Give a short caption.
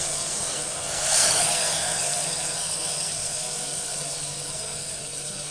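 Water poured from a bowl onto just-roasted moong dal in a hot pressure cooker, sizzling and bubbling as it hits the hot pan.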